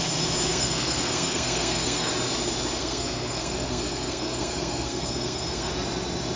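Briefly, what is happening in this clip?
X525 quadcopter's electric motors and carbon fibre propellers running steadily in flight, a buzzing drone with a high whine.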